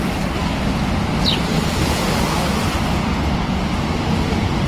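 Steady rushing roar of the Rhine Falls waterfall, with wind on the microphone. A short, high, falling chirp comes about one and a half seconds in.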